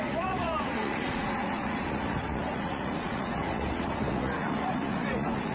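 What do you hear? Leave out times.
Steady rushing noise of jet aircraft engines and wind on a carrier flight deck.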